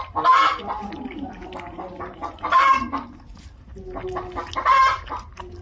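Chickens clucking, with three loud, short squawks about two seconds apart, over the wet clicking of puppies lapping milk from a bowl.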